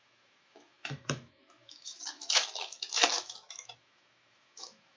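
Rustling and crinkling of a hockey card pack wrapper and cards being handled, in a few short bursts between about one and four seconds in.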